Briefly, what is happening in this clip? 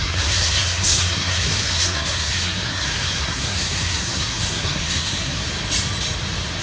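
Freight train cars rolling past: a steady low rumble of wheels on rail, with a few short sharp clicks along the way.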